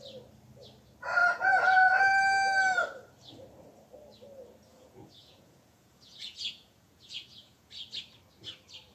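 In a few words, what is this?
rooster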